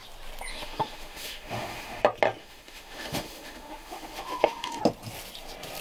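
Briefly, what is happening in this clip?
Chickens clucking.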